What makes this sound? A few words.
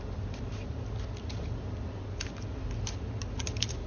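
plastic tube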